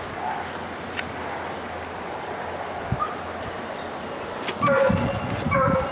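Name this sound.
dog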